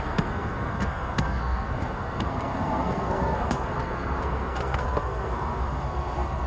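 Steady outdoor rumble and hiss, with a handful of sharp, irregular clicks as a baitcasting rod and reel are handled during a retrieve.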